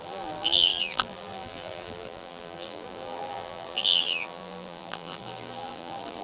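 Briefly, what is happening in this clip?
A bird calling.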